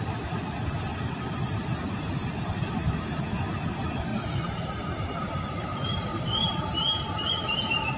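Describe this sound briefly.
Insects trilling steadily in one high, unbroken tone.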